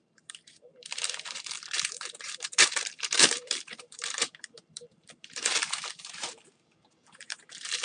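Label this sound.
card pack wrapper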